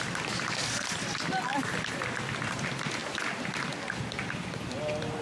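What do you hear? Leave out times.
Scattered, irregular handclaps from a few spectators at an outdoor ballgame, with faint distant voices underneath.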